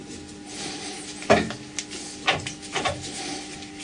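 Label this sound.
tap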